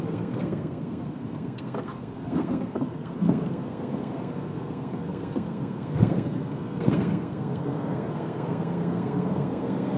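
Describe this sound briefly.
A car driving, with engine and road noise heard from on board.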